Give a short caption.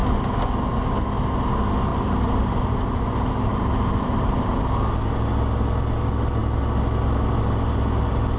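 Light aircraft's piston engine and propeller running steadily, heard from inside the cockpit. The engine speed shifts a little a few times.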